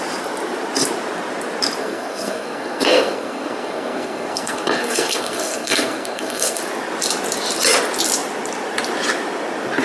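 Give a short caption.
Kitchen knife filleting a sea bream on a bamboo cutting board: an irregular run of sharp clicks and crunches as the blade works along the backbone and rib bones and knocks on the board.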